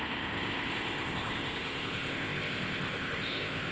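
Engine of a Kagumi crawler carrier running steadily, heard from its cargo bed, with its newly fitted clutch disc and gearbox in place.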